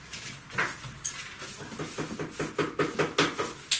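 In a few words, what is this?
stuffing fibre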